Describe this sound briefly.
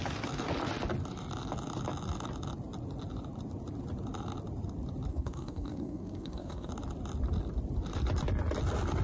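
Footsteps crunching irregularly on dry, frozen snow.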